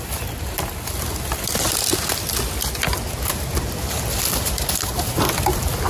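Dry, burnt bamboo leaves and twigs crackling and snapping in irregular sharp clicks as someone moves and handles them on the ground, with a cluster of louder crackles about two seconds in and again near five seconds.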